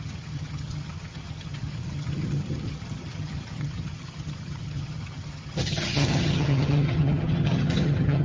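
Thunderstorm: rain hiss under a low rumble of thunder, then a sudden loud thunderclap about six seconds in that rolls on as a heavy, sustained rumble.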